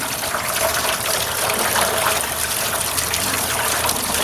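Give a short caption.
Water from a garden hose running over a wooden birdhouse and splashing into a galvanized metal washtub: steady splashing, rinsing bleach solution off the house.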